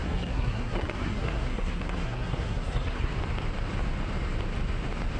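Steady street noise of traffic running along a wide city road: an even hiss over a low rumble, with no single car standing out.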